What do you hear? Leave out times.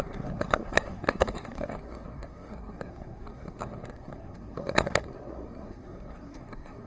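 Steady rumble of wind and road noise on a moving action camera's microphone, broken by clusters of sharp clicks and knocks as it jolts over rough asphalt.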